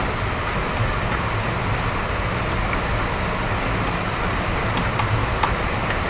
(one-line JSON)
{"title": "Rain sound", "date": "2010-06-16 04:54:00", "description": "愛知 豊田 rain", "latitude": "35.14", "longitude": "137.14", "altitude": "89", "timezone": "Asia/Tokyo"}